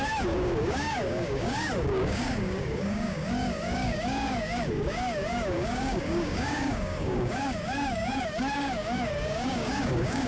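FPV quadcopter's brushless motors and propellers whining, the pitch swinging up and down rapidly with the throttle, with gusts of wind noise over the onboard microphone.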